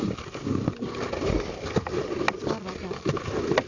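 Footsteps climbing snow- and ice-covered wooden stairs: irregular low rumbling and scuffing, a few sharp knocks and one heavier thud about one and a half seconds in.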